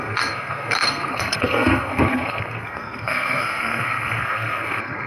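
A few sharp clinks and scrapes of a glass bowl and utensils against an aluminium cooking pot, then water poured into the pot for about two seconds from about halfway through, over a steady background hiss.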